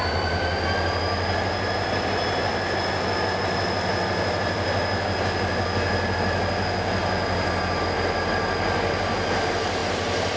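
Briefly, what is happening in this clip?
Korail 7300-class diesel-electric locomotive pulling away under power.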